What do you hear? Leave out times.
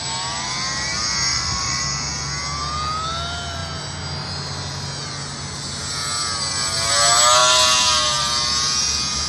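Electric motor and propeller of an E-flite J-3 Cub radio-controlled model plane whining as it flies circuits, its pitch rising and falling as it comes and goes.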